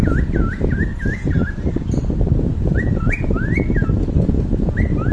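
A bird's short, high chirping calls, each sliding up and down in pitch, come in three quick bouts. A steady low rumble runs underneath.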